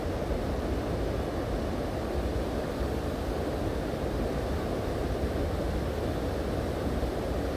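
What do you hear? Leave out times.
Small rocky river rushing steadily: an even noise of flowing water with no break.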